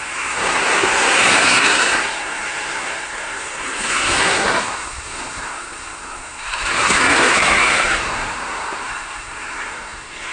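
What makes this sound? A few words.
sea waves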